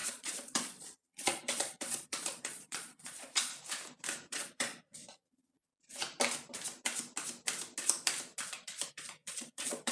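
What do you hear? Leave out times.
A deck of oracle cards being shuffled by hand.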